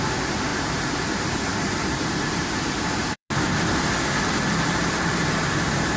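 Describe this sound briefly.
Machinery of an automatic French fries production line running steadily, with a constant high-pitched whine over the din.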